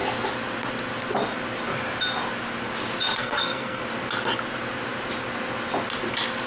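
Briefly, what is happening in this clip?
Metal spoon clinking and scraping against an earthenware bowl while stirring hot rice soup: about fifteen irregular sharp clinks, some with a short high ring.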